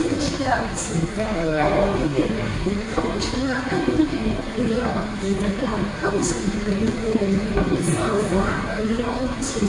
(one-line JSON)
{"title": "Wanhua Station, Taipei City, Taiwan - In the train station platform", "date": "2012-10-31 20:01:00", "latitude": "25.03", "longitude": "121.50", "altitude": "6", "timezone": "Asia/Taipei"}